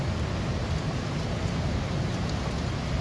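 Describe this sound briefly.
Heavy typhoon rain as a steady, even hiss.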